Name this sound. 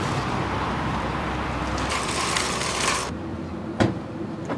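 traffic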